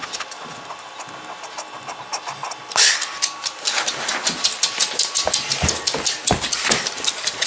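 Small dog's claws clicking and scrabbling on a hardwood floor, sparse at first and quick and busy in the second half. There is one loud, brief burst about two and a half seconds in.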